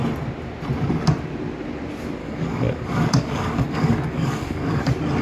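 Rebuilt Ross steering gearbox turned back and forth by hand in a bench vise: faint rubbing with a few light clicks and knocks. The gear turns smoothly, its rough spot buffed out and its slack gone.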